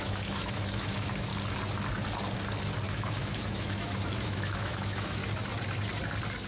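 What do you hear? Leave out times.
Steady hum and hiss of a hawker stall's cooking equipment, with liquid boiling.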